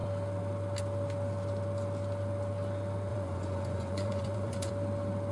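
A few faint, sharp clicks from a small precision screwdriver working the tiny screws of a DJI Mavic camera gimbal, one about half a second in and several more near the end, over a steady electrical hum.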